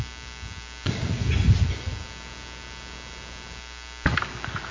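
Low, steady electrical hum from the sound system, with a soft rustle about half a second in as the speaker changes at the pulpit. The hum cuts off with a click a little over three and a half seconds in.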